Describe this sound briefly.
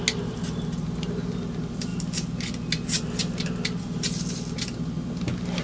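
Plastic trigger spray bottle spritzing soapy water onto gas pipe fittings to check for leaks: short hissing squirts, a few spaced ones.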